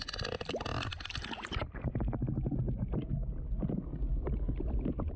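Water splashing and sloshing as a hand lowers a peacock bass into shallow pond water. Nearly two seconds in, the sound turns suddenly muffled: a low rumble with scattered knocks, heard from under the water's surface.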